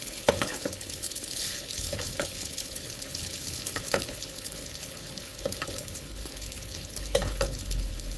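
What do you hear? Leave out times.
Sfenj dough sizzling as it deep-fries in hot oil in a frying pan.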